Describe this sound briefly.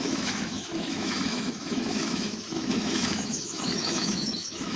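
Milk squirting by hand from a cow's teats into a steel milk pail.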